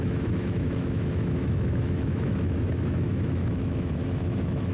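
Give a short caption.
Ultralight weight-shift trike's engine and propeller running steadily in cruise flight, with a constant rush of wind.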